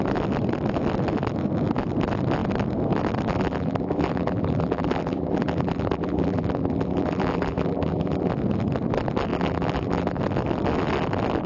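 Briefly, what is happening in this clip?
Longboard wheels rolling over asphalt, a loud steady rumble picked up close to the deck.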